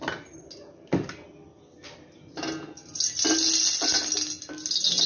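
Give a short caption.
Cooking oil sizzling in a hot wok.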